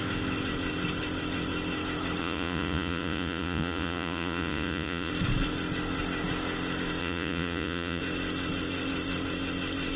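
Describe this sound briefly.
Dafra Super 50cc moped engine running steadily at cruising speed, its pitch creeping slowly upward.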